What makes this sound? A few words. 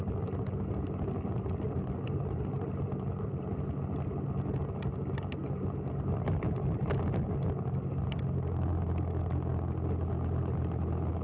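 vehicle engine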